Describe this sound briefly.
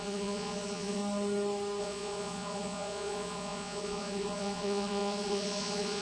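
Steady machine hum, one low tone with several overtones, holding even throughout.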